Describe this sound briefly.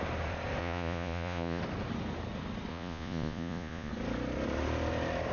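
Dirt bike engine running under throttle while the bike is ridden, its pitch rising and falling again and again as the rider opens and closes the throttle.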